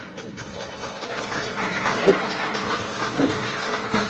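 Light applause from an audience, a dense patter of claps that swells over the first two seconds and then holds.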